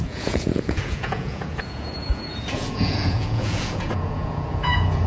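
Clicks and knocks of a glass door being handled, then the steady low hum of an elevator car running, with a short chime near the end.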